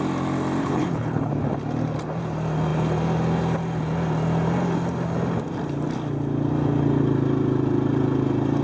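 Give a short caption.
Small vehicle engine running while riding along a gravel road, its pitch shifting up and down a couple of times with the throttle.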